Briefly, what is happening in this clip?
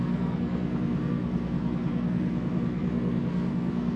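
An engine running steadily at constant speed, giving a continuous low drone with a fast even pulse.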